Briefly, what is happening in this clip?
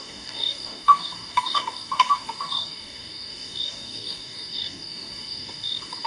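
Night crickets and other insects.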